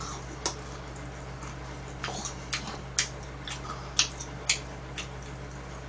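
Scattered light clicks and smacks of someone eating with chopsticks, a dozen or so at irregular intervals, over a steady low hum.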